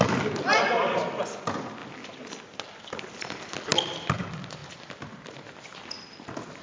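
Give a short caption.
A volleyball being struck during rallies: a few sharp slaps of the ball off players' hands and forearms, ringing in a large sports hall.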